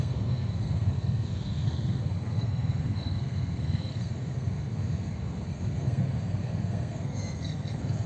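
Open-field outdoor ambience: a steady low rumble, a thin high steady insect tone for about two and a half seconds from a second in, and a few quick bird chirps near the end.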